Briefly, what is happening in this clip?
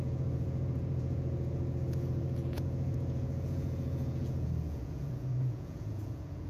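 Diesel engine of an Irish Rail 29000 class railcar heard from inside the carriage.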